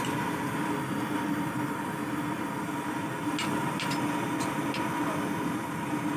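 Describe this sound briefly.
Metal spatula clicking and scraping against an aluminium wok as chicken pieces are stirred, over a steady mechanical hum.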